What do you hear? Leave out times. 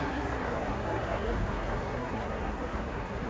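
Steady road traffic noise from cars on a busy road: a continuous low rumble and hiss, with no single vehicle standing out.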